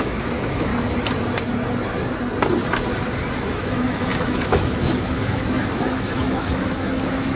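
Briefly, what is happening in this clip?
A 2 ft 9 in narrow-gauge electric tramcar running along the track: a steady running rumble with frequent sharp clicks from the wheels over rail joints and points.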